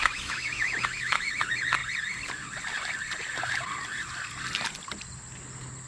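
Spinning reel cranked quickly to bring in a fish, grinding with a wavering squeak and sharp clicks that stop about four and a half seconds in; the angler says the reel is screwed up.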